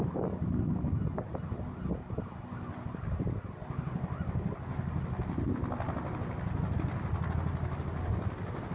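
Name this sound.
siren and helicopter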